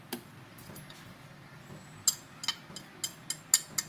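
Plastic fork clicking and scraping against a plate as sliced cheese is pushed off into a bowl: a single click near the start, then a quick run of about eight sharp clicks from about two seconds in, over a low steady hum.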